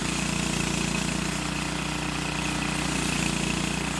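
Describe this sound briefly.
Small gas engine of a manual portable bandsaw sawmill running steadily while the blade cuts through a log.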